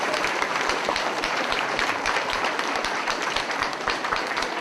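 Audience applauding: the dense, steady clapping of many hands in a large room.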